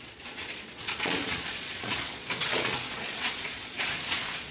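Clear plastic wrapping crinkling and tearing as it is pulled off a canvas board, in irregular bursts with sharper crackles about one and a half seconds in and near the three-second mark.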